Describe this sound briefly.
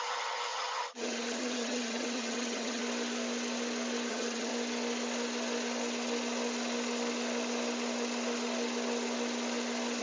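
Sears Craftsman Atlas 12-inch lathe running, turning a cast aluminum billet: a steady machine hum with a hiss of cutting.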